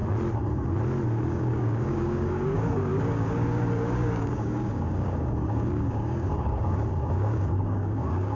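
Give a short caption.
Dirt late model race car's V8 engine heard from inside the cockpit, its revs climbing and dropping back in repeated swells as the throttle is worked, over a steady low drone.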